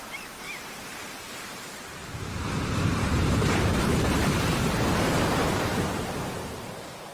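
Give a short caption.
Ocean surf.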